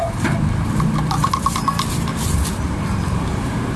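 Steady low rumble of street traffic, with clinks of stainless steel cups being handled and a quick run of light ticks a little over a second in.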